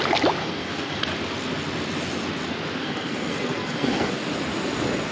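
Steady rushing outdoor noise of wind and water at the creek's edge, with one short click about half a second in.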